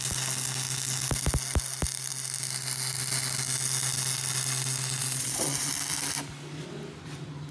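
Stick (electrode) arc welding on a steel gear shaft: the arc hisses steadily over a low buzz, with a quick cluster of sharp pops about a second in. The arc breaks off about six seconds in, and only a lower hum carries on.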